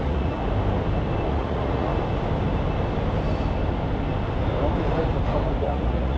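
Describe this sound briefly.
Heavy machinery runs with a steady low drone as the tanker loads oily water, most likely the truck's engine driving the loading pump.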